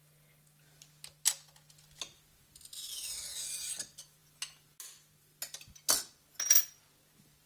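Small pieces of cut coloured glass clicking as they are set down and handled on the glass top of a light table, with a short rubbing scrape about three seconds in; a faint steady low hum underneath.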